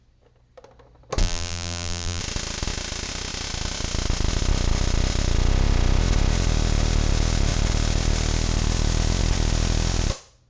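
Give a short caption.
Magnetic quench spark gap, fed by a flyback transformer with a 104 pF capacitor across its secondary, firing as a fast, rasping train of capacitor discharges.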